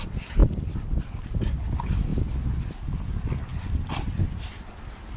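A pug, a bassador and an Australian shepherd play-fighting, making dog vocal noises over a steady low rumble, with a sharp bump about half a second in.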